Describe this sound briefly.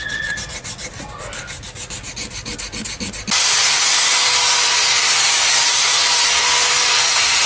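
Sandpaper rubbed in quick strokes over a small carved wooden elephant.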